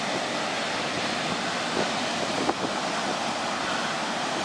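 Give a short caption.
Ocean surf breaking and washing up the beach, a steady rushing noise, with wind buffeting the microphone now and then.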